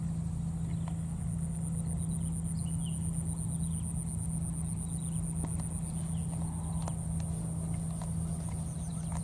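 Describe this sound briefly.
Steady outdoor background: a high, pulsing insect trill over a constant low hum, with a few faint chirps now and then.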